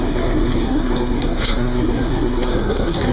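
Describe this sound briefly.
Scattered light clicks and taps of goat and donkey hooves on a concrete porch, irregular and faint over a steady background hiss.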